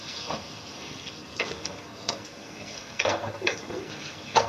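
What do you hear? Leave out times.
Wooden spatula stirring turnips and spinach in a large aluminium pan, giving irregular knocks and scrapes against the pan.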